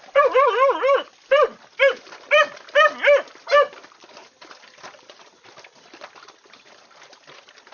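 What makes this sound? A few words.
dog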